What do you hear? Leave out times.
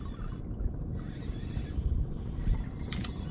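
Steady low rumble of wind and sea around a small open fishing boat.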